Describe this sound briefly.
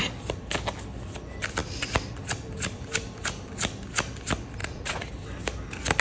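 A deck of tarot cards being shuffled by hand.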